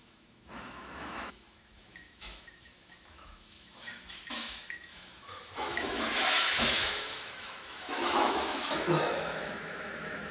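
Water rushing into a toilet bowl. It starts about five and a half seconds in and lasts about two seconds, then a second, shorter rush follows about eight seconds in.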